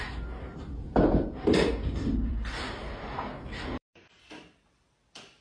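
A cat thumping against a window pane: two loud knocks about half a second apart over a steady low background rumble. The rumble cuts off suddenly about three and a half seconds in, leaving a few faint taps.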